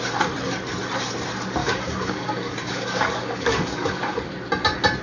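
Wire whisk stirring a baking soda and peroxide solution in a stainless steel bowl, making irregular light clicks and scrapes against the metal, with a quick run of clicks near the end. A faint steady low hum runs underneath.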